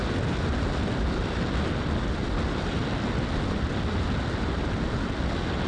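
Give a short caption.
Steady rush of airflow and propeller noise from a Skywalker X-8 electric pusher flying wing in cruise, picked up by the camera on board. It is an even, unbroken roar with no clear motor tone standing out.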